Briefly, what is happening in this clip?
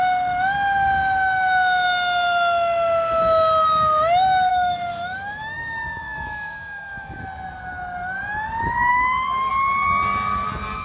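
Fire engine's siren wailing as the truck passes: the pitch is pushed up in short quick steps and slides slowly down between them.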